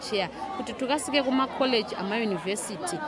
Freedom Square, Binga, Zimbabwe - today is an important day for women....
a statement by Sihle Dlamini of the Ministry of Women Affairs (ChiTonga/ English)
recordings from the first public celebration of International Women’s Day at Binga’s urban centre convened by the Ministry of Women Affairs Zimbabwe